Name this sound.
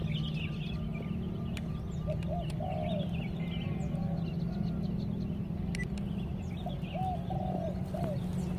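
dove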